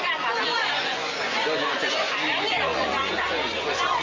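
Several people talking at once, loud overlapping chatter; a low steady hum joins about three seconds in.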